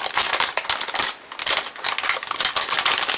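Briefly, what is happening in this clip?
Clear plastic packaging crinkling and crackling as a slot car is slid out of its wrapper and handled.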